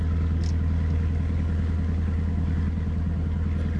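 Boat engine running steadily: a deep, even drone.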